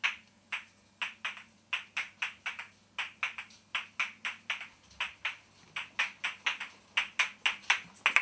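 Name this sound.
vinyl record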